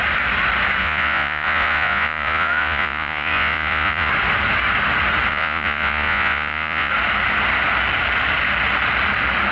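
Monster Jam trucks' supercharged, methanol-fuelled engines running across the arena, a steady loud drone.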